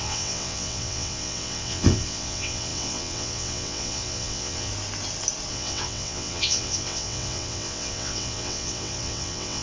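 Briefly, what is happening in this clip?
Battered banana pieces deep-frying in a small pan of hot oil: a steady soft sizzle, with a few sharp clicks and taps.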